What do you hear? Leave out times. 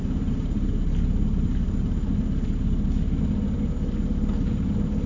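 Electric trolling motor on an aluminium johnboat running steadily at low speed, giving a constant low hum and rumble.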